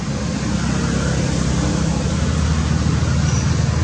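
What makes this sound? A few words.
traffic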